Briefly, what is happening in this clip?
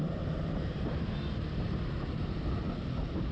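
Motorcycle engine running while riding in traffic.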